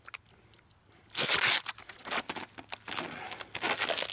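Duct tape peeled and ripped off a taped stack of paper plates, the plates rustling as they are pulled apart. Quiet for about the first second, then one loud rip, followed by several shorter rustles.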